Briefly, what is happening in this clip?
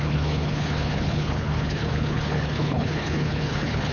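Steady low machine hum, with a few faint clicks and taps from a screwdriver and wire being worked at the terminal screws of a changeover switch.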